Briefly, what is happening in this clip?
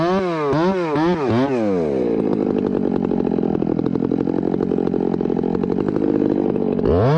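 Makita gas chainsaw bucking a conifer log.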